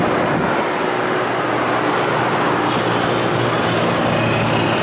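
Jet engines of an Airbus A321-200 freighter on short final and flaring to land: a steady rushing jet noise with a low drone, growing a little louder in the last couple of seconds.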